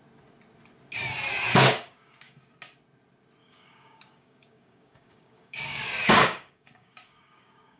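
Cordless drill driving 1¼-inch drywall screws into plywood: two short runs of under a second each, about four and a half seconds apart, each getting louder at the end as the screw seats. Faint clicks and taps come between them.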